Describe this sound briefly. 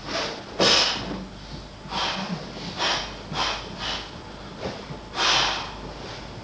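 A martial artist's short, forceful exhalations, hissed through the nose and mouth with each strike and kick of an American Kenpo form: about ten sharp bursts at irregular intervals.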